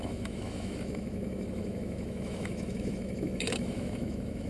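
Boat engine running steadily with a low, even hum, and a brief clatter a little before the end.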